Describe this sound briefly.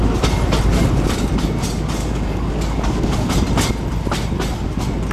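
Darjeeling Himalayan Railway narrow-gauge train running, heard from aboard: a steady rumble with the wheels clicking and clacking over the rails.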